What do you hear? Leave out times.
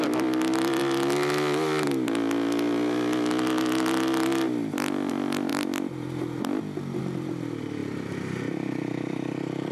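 Bajaj Pulsar NS200 single-cylinder engine breathing through a replica Akrapovic slip-on silencer while riding.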